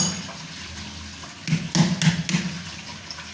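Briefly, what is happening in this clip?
A kitchen tap running into a stainless-steel sink while a small tap part is rinsed and rubbed by hand under the stream, the splashing changing as the hands move.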